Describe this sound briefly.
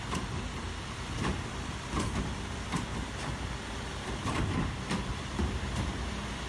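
Rear-end loader garbage truck working at the kerb: its engine runs steadily under a string of clanks and knocks from the rear bin lifter handling a wheeled bin.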